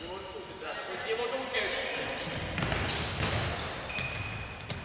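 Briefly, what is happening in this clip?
Indoor futsal play in a sports hall: the ball being kicked and bouncing on the hard floor, with players calling out to each other, all echoing in the large hall.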